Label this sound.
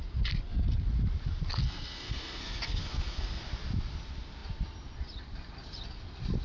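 microphone handling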